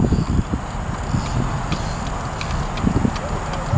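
Fishing reel clicking while a hooked carp is played on the rod, over a low rumble.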